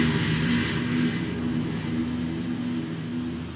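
Scag Cheetah zero-turn mower running under load, engine hum with the whir of the cutting deck, fading steadily as the mower drives away.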